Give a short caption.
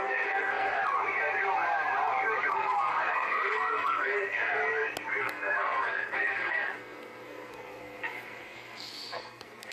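Voices coming in over a Galaxy Saturn CB base radio's speaker, thin and hard to make out, with a steady whistling tone over them at two points.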